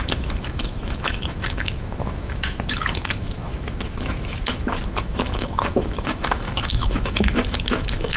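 Close-miked chewing of creamy cheese-stuffed tortellini with peas and vegetables: soft, wet mouth sounds and smacks in a steady run, with a few sharp clicks.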